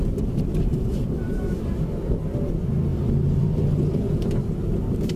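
Mitsubishi Mirage under way, heard from inside the cabin: steady engine and road rumble, with the engine's hum holding a steadier note for about a second near the middle.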